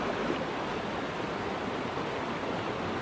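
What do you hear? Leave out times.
Shallow rocky mountain stream rushing over rocks and through riffles, a steady rush of water.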